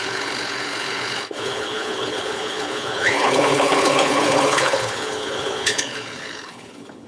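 KitchenAid stand mixer motor running steadily on low while beating flour into cake batter, then sped up and louder about three seconds in, with a brief dropout about one and a half seconds in and fading toward the end.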